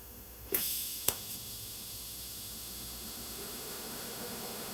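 TIG welding arc struck on thin stainless steel tube: a sudden crackling start about a second in, a sharp click just after, then the arc settles into a steady high hiss. A faint tone rising in pitch joins the hiss near the end.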